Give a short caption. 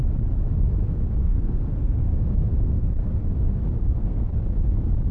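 Airplane wind noise: a steady, low rushing rumble of air with no engine tone, holding the same level throughout.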